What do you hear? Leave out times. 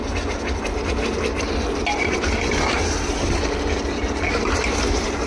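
Mutton sizzling as it fries in oil in a pot while a spoon stirs it, scraping and knocking against the pot at irregular moments throughout.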